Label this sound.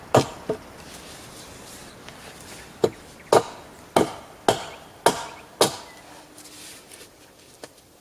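hammer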